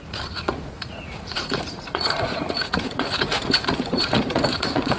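Socket ratchet clicking as the head bolts are worked loose on a Kohler K301 cast-iron engine's cylinder head; a few scattered clicks at first, then quick runs of clicking from about one and a half seconds in.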